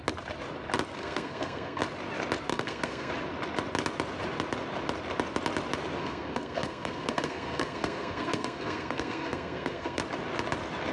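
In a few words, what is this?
fireworks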